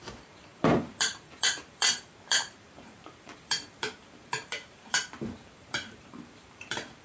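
Metal spoon clinking and scraping against a bowl while food is stirred and scooped. A quick run of five sharp clinks comes about half a second in, followed by softer, scattered ones.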